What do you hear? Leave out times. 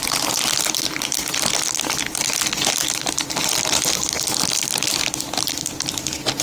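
A cardboard box being opened and handled, with scattered rustles and a few sharp knocks.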